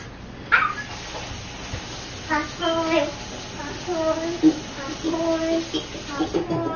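A baby babbling in a run of short, level-pitched calls, with a steady hiss in the background from about half a second in until near the end.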